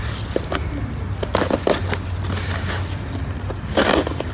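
House keys scraping and tearing at the packing tape and cardboard of a shipping box, in short scratchy scrapes and rips with small clicks between them.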